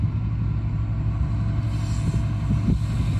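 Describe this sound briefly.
TasRail TR class diesel-electric locomotive TR01 approaching under power at the head of four unpowered locomotives, its engine running with a steady low drone that grows gradually louder as it nears.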